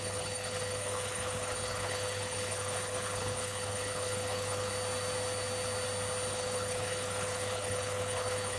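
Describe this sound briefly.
Numatic Hetty cylinder vacuum cleaner running steadily.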